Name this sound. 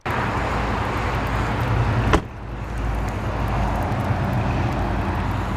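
wind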